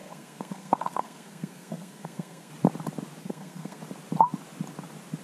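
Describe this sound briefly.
Muffled, irregular clicks and knocks heard underwater, over a low steady hum.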